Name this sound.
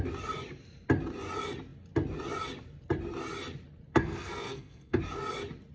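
hand plane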